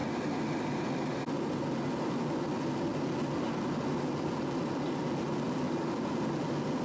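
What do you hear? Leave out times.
Steady cabin roar of a Boeing 767-300ER in flight, the engines and airflow blending into one even rushing noise.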